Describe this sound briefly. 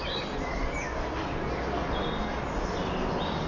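Several birds chirping and singing in short calls over a steady outdoor background noise.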